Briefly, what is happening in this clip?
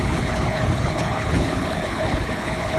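Small dragon roller coaster train running along its steel track, a steady rumble of wheels on rail.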